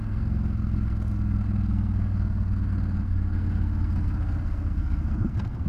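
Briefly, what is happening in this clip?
Honda Fury's V-twin engine running steadily at cruising speed, heard from the rider's seat.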